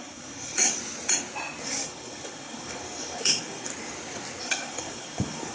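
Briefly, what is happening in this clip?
Metal spoon clinking and scraping against a bowl while eating rice: about half a dozen sharp, irregular clinks.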